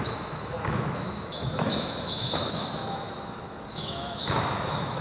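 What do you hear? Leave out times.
Basketball dribbling and bouncing on a hardwood gym floor, with many short, high sneaker squeaks and players' and coaches' voices calling out, echoing in a large hall.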